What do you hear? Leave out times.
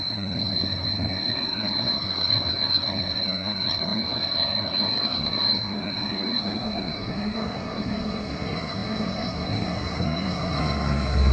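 Locomotive air horn sounding two chord blasts.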